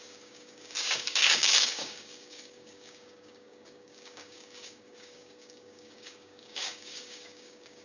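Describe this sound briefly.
Hands handling small items on a wooden table.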